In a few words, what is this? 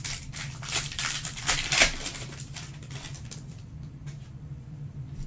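card pack wrapper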